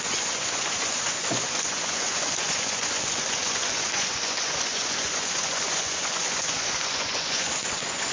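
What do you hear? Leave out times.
Steady rain falling, with scattered ticks of single drops landing close by.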